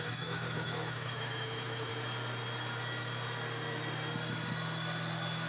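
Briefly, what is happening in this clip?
Syma S800G toy RC helicopter in flight, its small electric motors and coaxial twin rotors giving a steady whine.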